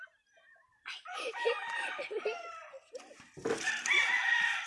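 Rooster crowing twice, two long crows one after the other, the second louder.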